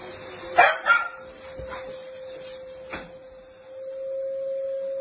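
A dog barking twice in quick succession about a second in, then once more faintly about three seconds in, over a steady high hum that grows louder near the end.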